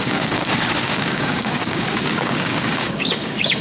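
Fat sizzling and crackling in a small nonstick frying pan on a camp stove, cutting off about three seconds in. A small bird then chirps a few times near the end.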